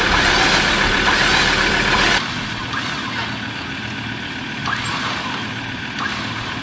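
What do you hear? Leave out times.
A 4WD's winch running steadily as it pulls a camper trailer around, with the vehicle's engine running underneath.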